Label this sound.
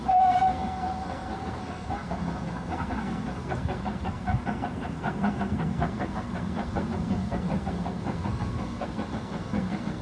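steam locomotive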